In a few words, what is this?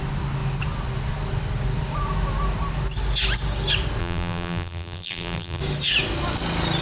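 chirps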